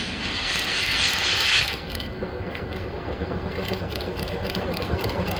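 Chichibu Railway's C58 steam locomotive approaching from a distance: faint, even exhaust beats that grow louder toward the end. About one and a half seconds in, a swelling hiss cuts off suddenly; it is the loudest sound.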